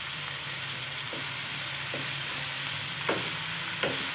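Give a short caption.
Fresh fenugreek leaves and potatoes sizzling in a wok as a metal spoon stirs and turns them.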